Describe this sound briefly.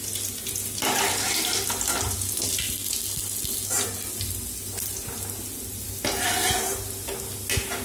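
Marinated chicken kabab pieces deep-frying in hot oil in a metal kadai.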